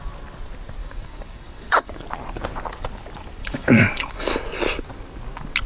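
Close-miked eating sounds: fingers squishing and kneading rice and pig trotter meat on a plate, with wet mouth clicks from chewing. A sharp click comes about two seconds in, and a short, loud mouth or throat noise about four seconds in.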